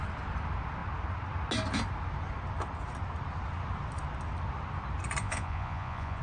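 Stainless steel camping kettle lifted off a brass spirit burner and set down on a wooden table with two sharp metallic knocks about one and a half seconds in. A few seconds later come a few light metal clinks as the burner's brass snuffer cap is put over it to put out the flame. A steady low background rumble runs underneath.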